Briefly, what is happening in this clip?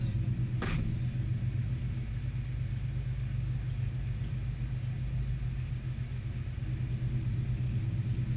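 Steady low machinery hum on board a ship.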